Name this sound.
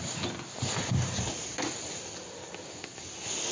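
footsteps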